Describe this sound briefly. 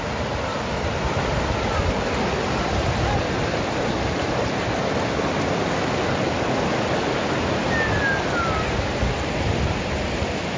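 Steady rushing of water from a rocky stream and waterfall.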